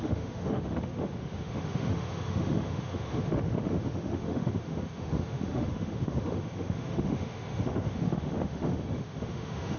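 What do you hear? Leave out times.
Fishing boat's engine running steadily, a constant drone with uneven rumbling mixed in.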